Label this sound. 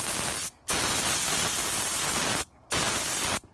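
spray gun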